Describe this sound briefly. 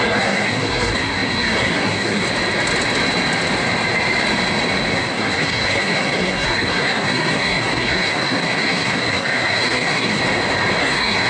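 Herzog ballast cars of a Union Pacific rock train rolling steadily past, wheels rumbling on the rail, with a continuous high wheel squeal over it.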